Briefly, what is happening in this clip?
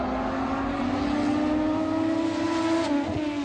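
Moto2 racing motorcycle at full throttle, its engine note rising and getting louder as it approaches.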